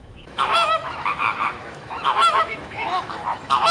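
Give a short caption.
Animal sounds.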